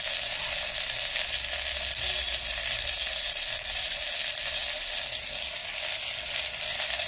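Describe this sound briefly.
Chopped green beans and potatoes frying in hot mustard oil in a stainless steel electric kettle: a steady sizzle full of fine crackles.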